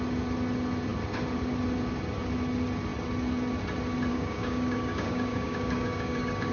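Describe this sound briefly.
Horizontal automatic hydraulic baler running: a steady machine hum and whine from its motors and hydraulic power pack.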